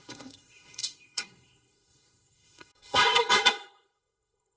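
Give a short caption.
Newly fitted Denso dual trumpet car horns sounding in two bursts of quick short honks.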